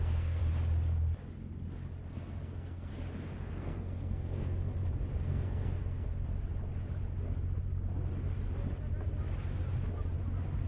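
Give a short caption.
Motorboat under way: a steady low engine drone mixed with wind buffeting the microphone and water rushing along the hull.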